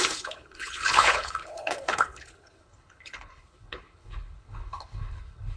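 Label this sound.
pouring water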